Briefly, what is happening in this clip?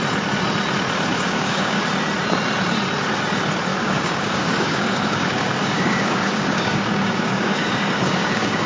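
Steady engine and road noise of a moving van, heard from inside the cabin.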